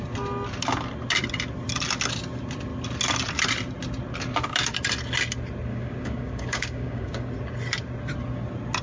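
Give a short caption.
Coins clinking one after another as they are fed into a soda vending machine's coin slot and drop through its coin mechanism, dozens of sharp clicks spread over the whole stretch, over a steady low hum.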